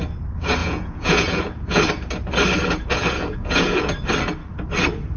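Threaded metal retaining ring being hand-screwed onto the head of a #22 meat grinder: a run of short rasping scrapes about twice a second as the threads turn, stopping near the end.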